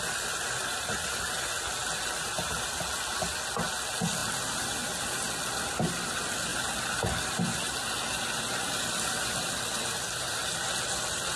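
Pieces of chicken breast sizzling in a hot pan as they sear, a steady hiss, with about five short knocks of a wooden spoon against the pan in the middle of the stretch as they are stirred.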